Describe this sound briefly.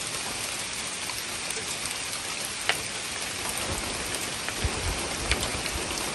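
Steady rain falling, with single drops ticking sharply now and then.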